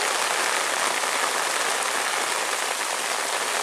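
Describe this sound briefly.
Steady rain falling, an even, continuous hiss with no break or change.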